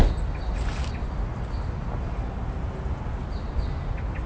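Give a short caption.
Green canvas backpack being handled and fastened on a wooden bench.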